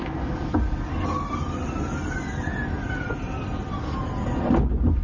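Hinged wooden companionway steps lifted up on their gas strut to open a yacht's engine compartment: handling knocks, with a sharper thump near the end, over a steady low rumble. A faint wailing tone rises and falls in the background.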